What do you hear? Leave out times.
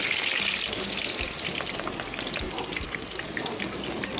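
Food sizzling as it fries in hot oil in a pan.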